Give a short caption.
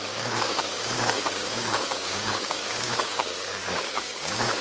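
Damp fishing groundbait being worked in a bucket: soft crumbling and rustling.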